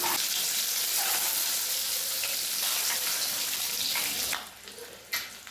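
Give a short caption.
Boiled eggs coated in salt and turmeric sizzling as they fry in hot oil in an aluminium kadai.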